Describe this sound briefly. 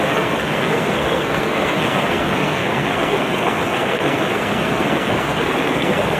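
A shallow, rocky river rushing over boulders and through small cascades: a steady rush of water.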